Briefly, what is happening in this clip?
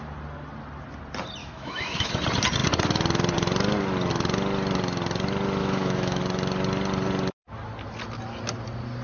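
Pull-start lawn mower sound: a few quick rasps of the starter cord.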